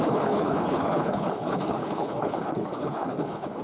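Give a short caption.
Steady rain falling on shallow wetland water, with a faint patter of individual drops.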